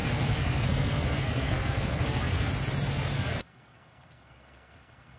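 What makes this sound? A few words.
rain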